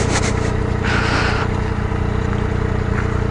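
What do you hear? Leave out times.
Motorcycle engine running steadily at low revs while the bike moves slowly on a gravel road.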